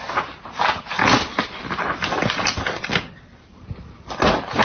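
Large picture book being handled and its pages turned, with paper rustling in bursts and then two sharp knocks near the end.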